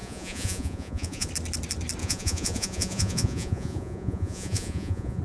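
A new PCV valve for a Subaru FB20 engine is shaken by hand. For about two and a half seconds there is a quick run of light metallic clicks, about eight a second, as its check valve moves inside: the rattle shows the valve moves freely and isn't clogged. A steady low hum runs underneath.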